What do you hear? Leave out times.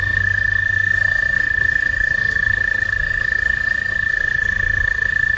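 Frogs calling in a continuous chorus that merges into one steady high-pitched drone.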